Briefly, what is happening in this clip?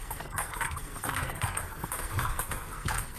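Table tennis rally: a ping-pong ball clicking off bats and the table, in quick, irregular clicks, some overlapping.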